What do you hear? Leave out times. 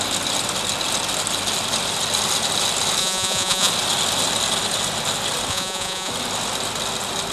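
Hail shower pelting a conservatory roof and the garden below, a dense, steady rattle of countless small impacts.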